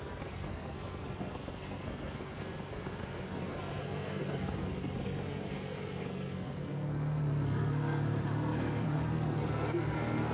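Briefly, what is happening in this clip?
ATV engine running steadily under way.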